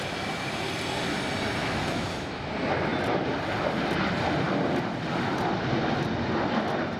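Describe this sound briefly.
A Boeing 737-800's CFM56-7B jet engines at takeoff thrust as the airliner rotates and climbs away.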